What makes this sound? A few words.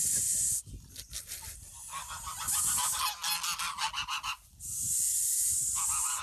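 goose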